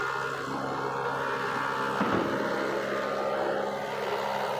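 A machine motor running steadily with a constant hum, and a single brief knock about one and a half seconds in.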